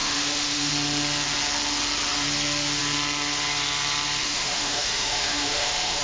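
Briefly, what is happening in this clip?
A 4,000 PSI pressure washer running steadily, its engine note under the loud hiss of the zero-tip water jet blasting a deer hide.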